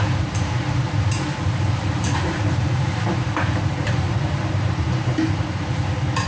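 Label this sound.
clicks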